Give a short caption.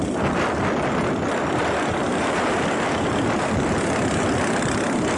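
Steady rush of riding noise from a moving motorcycle: wind buffeting the microphone over the running engine.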